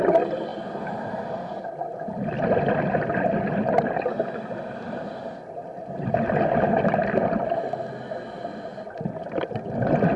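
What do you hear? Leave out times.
Scuba breathing through a regulator underwater.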